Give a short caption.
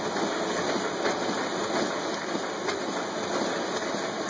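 Web-fed printing press running, a steady mechanical whir and rattle as the paper web feeds off the roll through the press.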